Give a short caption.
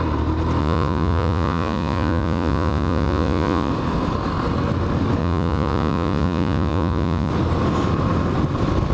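Single-cylinder four-stroke engine of a 2017 Yamaha Factor 150 motorcycle under way, heard from the rider's position.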